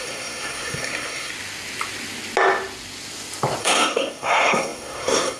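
Cola poured from a can into a glass, faint fizzing, then a sharp knock about two seconds in as the aluminium can is set down on the wooden table. Several more knocks and clinks follow as the glass is lifted and drunk from.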